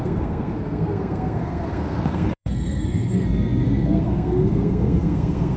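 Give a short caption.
Tram's electric traction drive whining and rolling over the rails.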